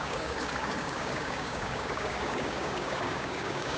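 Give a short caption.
Mountain stream rushing over rocks, a steady wash of running water.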